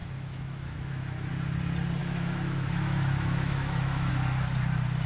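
An engine running with a steady low hum, growing a little louder from about one and a half seconds in, as from a motor vehicle nearby.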